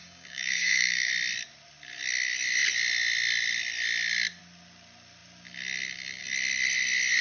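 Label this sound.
rotary tool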